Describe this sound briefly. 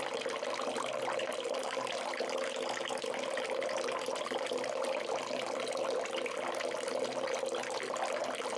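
Bath tap running, water pouring steadily into a bathtub as it fills.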